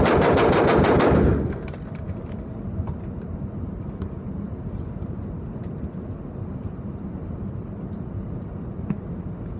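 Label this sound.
gunshots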